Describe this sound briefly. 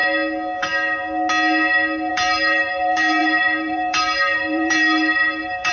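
A single church bell in the chapel's bell lantern ringing the midday bell.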